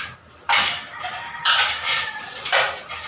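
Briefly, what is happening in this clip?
Electrical wire being pulled by hand through conduit into a wall switch box.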